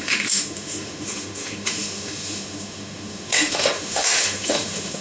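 A few brief rustling and handling noises with light clinks as small objects are picked up and moved on the floor; the loudest come in a cluster around three and a half seconds in.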